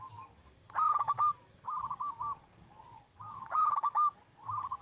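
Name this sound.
zebra dove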